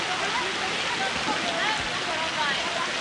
Torvet, Arendal, Norway - Water from fountain, deliveries being unloaded and children playing on the playground.
Recorded with Tascam DR-40 out of a 3rd floor office building pointing down to the square where you can hear children playing while water dances from the fountain | Andrew Smith
Agder, Norge, 2 September 2021